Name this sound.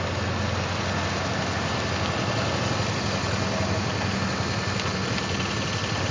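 motorcycle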